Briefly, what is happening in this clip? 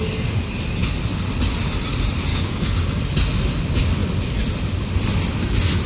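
Double-stack intermodal freight cars of a Norfolk Southern train rolling slowly past on the track: a steady rumble of steel wheels on rail.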